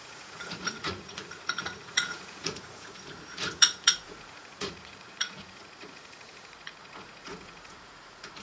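Scattered metallic clicks and knocks from a three-jaw lathe chuck and its chuck key as a tape-wrapped clock barrel is set in the jaws and clamped. The two sharpest clanks come about four seconds in.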